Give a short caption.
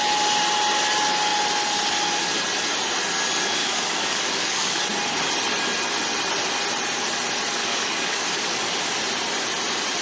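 Electric hair clippers running steadily during a head shave, a continuous motor noise with a faint whine that wavers and fades in and out.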